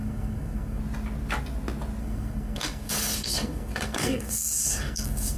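Paper being slid and positioned on a paper trimmer, with a few light clicks and taps. About four and a half seconds in comes a sharp click, then a short hiss as the trimmer's blade slides down through patterned paper. A steady low hum runs underneath.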